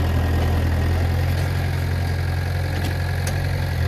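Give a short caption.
A heavy construction machine's diesel engine running steadily.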